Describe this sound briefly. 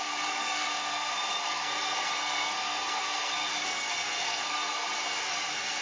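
Hair dryer switched on.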